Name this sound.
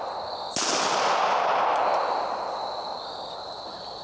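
pistol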